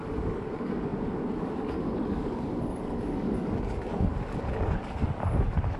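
Wind rushing over a riding camera's microphone, with a mountain bike's tyres rolling on a leaf-strewn tarmac lane.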